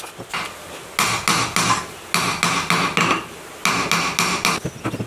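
Claw hammer tapping an electric motor's end cover down onto the rotor and its shaft bearing. There are about eleven sharp, ringing metal taps in three quick runs of three or four, then a few lighter taps near the end.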